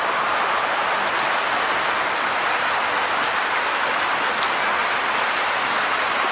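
Steady wash of city street traffic noise, tyres and engines of passing cars. Near the end it changes abruptly to a steady low hum.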